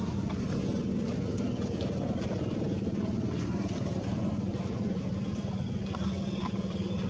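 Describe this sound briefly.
Steady low drone of an engine running, with a few faint clicks.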